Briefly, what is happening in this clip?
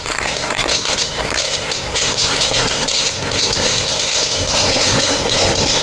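A Pembroke Welsh corgi's claws clicking and pattering on a hardwood floor as it scrambles about.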